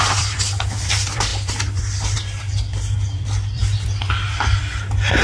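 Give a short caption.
Paper sheets rustling and crinkling as pages are handled and swapped, in small irregular bursts.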